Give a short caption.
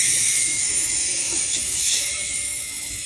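Small geared electric motor spinning the bussard collector domes of a lit Star Trek Enterprise model kit, giving a steady light mechanical whirr and ticking.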